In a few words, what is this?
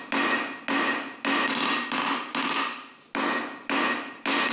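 hammer on anvil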